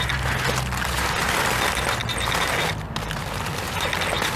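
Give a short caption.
1/10-scale RC rock crawler with a brushless motor, its motor and drivetrain whining in short stretches as it crawls at low speed. Dead leaves and twigs crackle and snap under the tyres.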